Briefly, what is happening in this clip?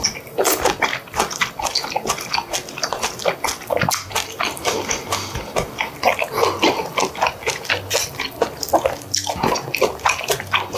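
Close-miked chewing of soft braised pork and kimchi, with wet mouth clicks and lip smacks coming fast and irregularly.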